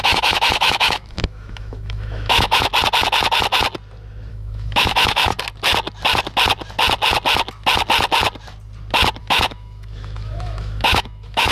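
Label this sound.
airsoft gun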